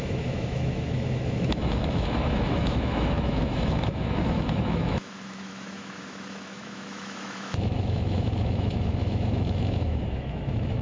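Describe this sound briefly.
Light aircraft's piston engine and propeller running loud inside the cabin during the landing and rollout.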